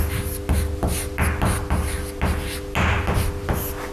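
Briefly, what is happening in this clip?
Chalk writing on a blackboard: a long run of irregular short taps and scratches as the letters are formed, faint.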